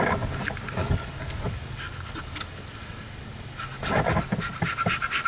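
Footsteps on dry, stony dirt, with scattered scuffs and knocks. About three and a half seconds in, a quick run of short sounds begins over a faint steady high tone.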